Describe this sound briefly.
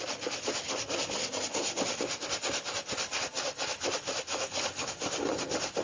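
A stick broom (a bundle of thin palm-leaf ribs) whisked hard around a plastic tub of Remazol dye solution, a rapid scratchy rasping, to mix the dye evenly.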